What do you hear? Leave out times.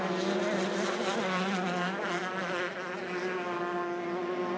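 Several F-350 class racing hydroplanes' outboard engines running at high revs together, a loud, steady engine note made of overlapping pitches that waver up and down as the boats round the turn buoys.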